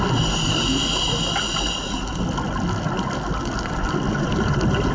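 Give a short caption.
Scuba diver breathing through a regulator, heard underwater.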